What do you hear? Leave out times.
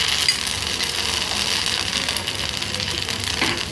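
Black-rice kuzhi paniyaram batter sizzling in hot oil in a cast-iron paniyaram pan. It is a steady sizzle that swells and eases, with a few light clicks of a metal skewer against the pan as the paniyaram are turned over.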